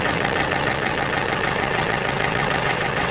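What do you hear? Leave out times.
Engine running steadily at idle.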